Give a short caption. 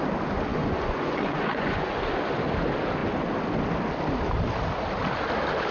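Whitewater rapids rushing and splashing around a kayak as it is paddled through, with some wind on the microphone.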